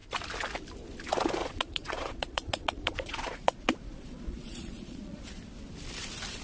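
Rustling of reeds and thin stems being pushed aside and broken by hand, with a quick run of about a dozen sharp snaps about a second in.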